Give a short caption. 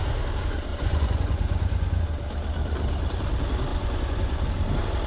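Honda NC750X motorcycle's parallel-twin engine running at a steady pace on a dirt road, with tyre and wind noise.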